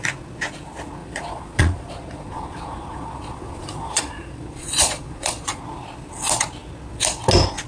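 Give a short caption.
Scissors snipping through the yarn hair of a crocheted toy dog: irregular sharp snips, a few at a time with pauses between.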